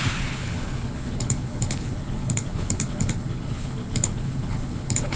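Light clicks of a computer mouse, often in quick pairs, about a dozen of them from about one and a half seconds in, over a faint steady low hum.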